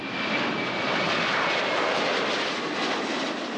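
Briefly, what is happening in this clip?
Jet airliner's engines passing.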